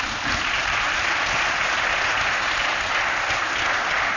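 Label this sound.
audience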